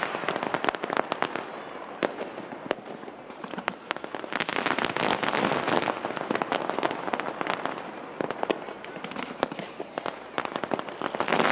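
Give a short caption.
Fireworks display.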